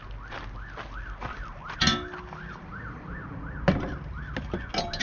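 A siren wailing quickly up and down, about three cycles a second, stopping shortly before the end. Two sharp metal clanks with a brief ring, about two and four seconds in, as the steel bull bar is handled against the car.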